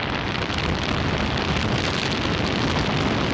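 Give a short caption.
Airflow buffeting the microphone on a hang glider in flight, a loud, even rushing.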